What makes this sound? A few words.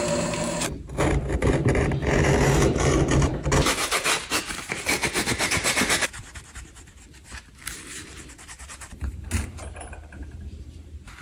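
sewing machine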